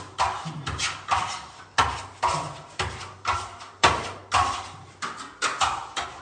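Steel trowel scraping over Venetian plaster (lime putty) in quick, pressed strokes, about two a second, each sharp at the start and fading: the plaster being burnished to a polish by trowel pressure.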